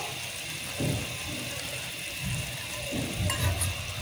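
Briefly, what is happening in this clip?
Onion, yogurt and spice masala frying in ghee in an aluminium pot, a steady faint sizzle.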